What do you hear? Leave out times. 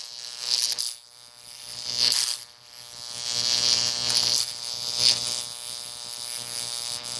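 High-voltage electric arc from a 15,000-volt transformer, drawn from a copper-tipped electrode onto dry concrete mix. It gives a steady electric buzz with a fizzing, crackling hiss that swells and fades.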